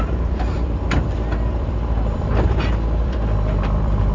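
JCB backhoe loader's diesel engine running steadily while the backhoe arm swings back and lowers its bucket, with a few sharp clanks about a second apart.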